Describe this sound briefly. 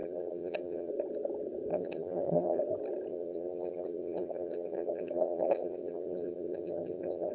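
Underwater ambience picked up by a submerged camera microphone.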